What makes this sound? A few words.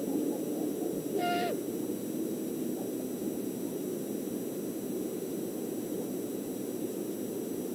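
owl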